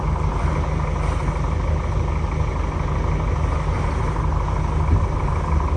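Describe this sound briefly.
Mack Granite truck's diesel engine idling as a faint, low, steady hum.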